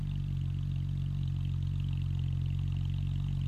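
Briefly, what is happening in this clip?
Fifth-generation Chevrolet Camaro RS 3.6-litre V6 through an MBRP XP Series 3-inch cat-back exhaust, idling steadily.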